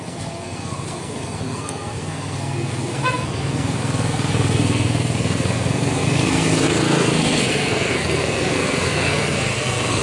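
A motor scooter passes close by, its engine growing louder to a peak about six and a half seconds in and then fading. A short horn beep sounds about three seconds in.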